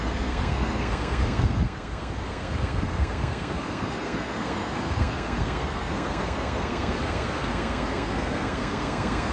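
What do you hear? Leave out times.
Floodwater in a swollen urban stream rushing past concrete bridge pillars: a loud, steady roar of fast-moving water.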